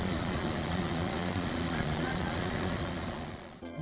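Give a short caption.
Steady loud machinery noise of aircraft and ground equipment on an airport apron.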